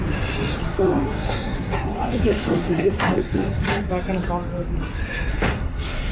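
Indistinct voices of people talking nearby, with three sharp clicks: two about a second apart in the middle, a third near the end.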